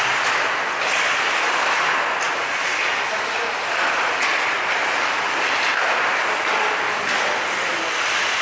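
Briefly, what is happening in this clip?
Ice hockey practice on an indoor rink: skates scraping the ice.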